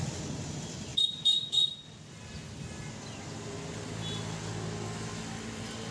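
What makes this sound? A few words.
road traffic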